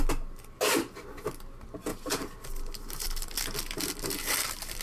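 Panini Revolution basketball card pack's wrapper being torn open and crinkled by hand. The crackles come thicker toward the end. A low thump at the very start is the loudest sound, and a short rustle follows about a second in.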